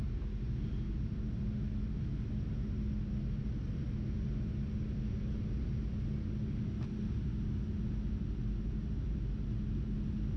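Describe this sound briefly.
Cabin noise of a Boeing 737-900ER on final approach, heard at the window seat: a steady low rumble of its CFM56-7B turbofan engines and the airflow, with a constant drone tone.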